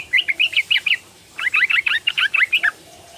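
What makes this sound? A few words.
bulbul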